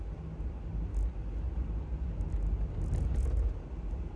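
Steady low rumble of a car's engine and tyres heard from inside the cabin while driving, with a few brief faint clicks about a second and three seconds in.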